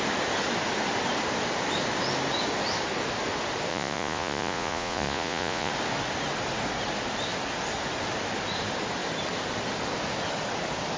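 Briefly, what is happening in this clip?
Steady rush of flowing water from a nearby stream, slowly growing fainter.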